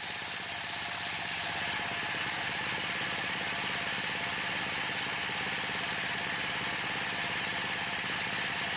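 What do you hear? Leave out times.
Dongfeng single-cylinder diesel engine running steadily under load, driving a homemade table circular saw as the blade cuts through a thick timber plank. The saw's sound shifts a few times along the cut.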